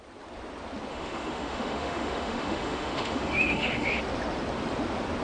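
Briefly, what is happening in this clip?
Owl hooting at dusk.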